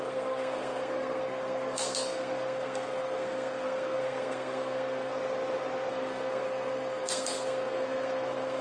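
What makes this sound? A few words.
clicker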